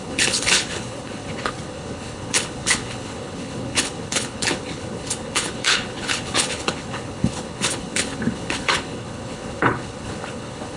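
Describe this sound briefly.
A deck of oracle cards shuffled by hand: a string of short, irregular snaps and flicks of cards against each other.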